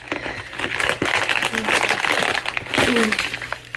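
Crinkling and rustling of a plastic bag of gummy hearts being handled and pulled from its heart-shaped gift package, with a sharp snap about three seconds in.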